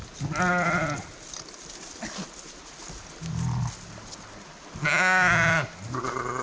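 Sheep bleating: about five separate calls, some deep and low, with the loudest, a long wavering bleat, about five seconds in.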